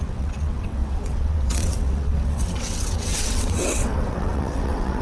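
Thin plastic bag crinkling as it is handled, in bursts about one and a half seconds in and again around three to three and a half seconds in, over a steady low rumble.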